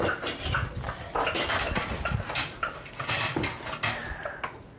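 Kitchen utensils clinking and scraping against pots and dishes, a run of irregular knocks and scrapes that thins out near the end.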